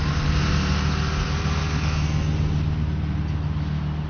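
Small electric RC plane's motor and propeller, a Volantex Sport Cub 500, at full power with a high whining buzz as it is launched. The sound drops away after about two and a half seconds as the plane flies off, leaving a steady low hum.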